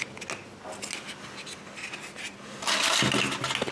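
Handling a Kinder Surprise chocolate egg as it is unwrapped and broken open: scattered small clicks and rustles of the foil wrapper, with a louder crinkling burst about three seconds in.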